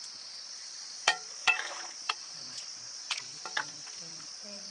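Steady high-pitched insect chorus, with a handful of sharp knocks and clicks over it, the two loudest close together about one and a half seconds in. A faint low voice murmurs in the second half.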